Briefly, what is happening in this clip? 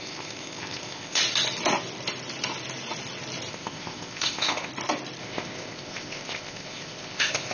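Bicycle drivetrain spinning in place.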